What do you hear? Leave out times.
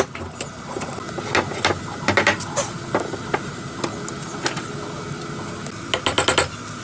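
A wood chisel driven into hardwood by rapid hammer taps to chop out a mortise.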